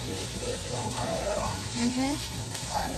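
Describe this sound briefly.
Short-order griddle sizzling with food frying, a steady hiss under people's voices talking.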